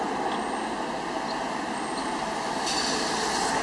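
Steady outdoor background noise with no single clear source, an even hiss that grows a little brighter about three seconds in.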